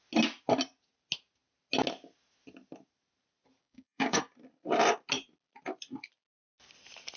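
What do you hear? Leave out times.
A hand-cranked rotary drum grater shaving white chocolate.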